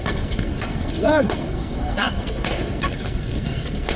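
Badminton rackets hitting a shuttlecock in a fast rally: a series of sharp cracks spaced a fraction of a second to a second apart, with a player's short shout about a second in.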